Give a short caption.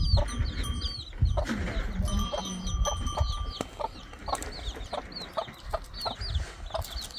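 Chickens clucking, with many short high peeps repeating throughout over a low rumble.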